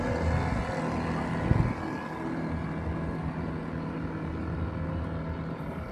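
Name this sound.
boat engine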